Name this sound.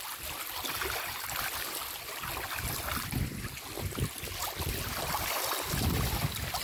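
wind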